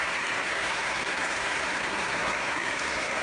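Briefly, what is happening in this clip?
Crowd of seated students applauding steadily.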